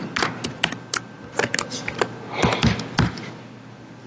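Typing on a computer keyboard: an irregular run of quick keystrokes, with two louder strokes near the end.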